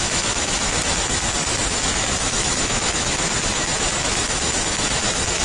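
Steady static hiss with a faint high-pitched whine: background noise of the recording, with no other sound.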